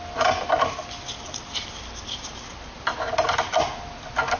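Small sharp metal clicks and taps of a steel hook tool and punch against the hammer, trigger springs and steel receiver of an AK rifle, as the spring tension on the hammer is relieved. A few isolated clicks come first, then a quick cluster about three seconds in.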